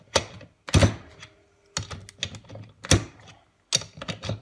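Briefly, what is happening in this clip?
12-volt cordless ratchet at a nut torqued to 60 ft-lb: a long, irregular run of sharp metallic clicks and clacks as the socket is pulled off, turned and refitted and the ratchet is triggered against the nut, which it can't turn.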